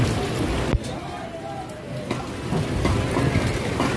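Steady hiss of heavy rain, which drops off suddenly about a second in and carries on fainter, with a few sharp knocks scattered through it.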